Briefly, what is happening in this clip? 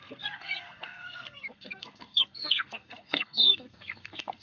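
Chickens clucking and giving short high falling calls while they peck feed from a pan, their beaks tapping on it in quick, irregular clicks.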